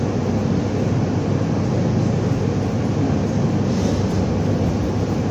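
Steady background hiss of room noise, even throughout, with no distinct events.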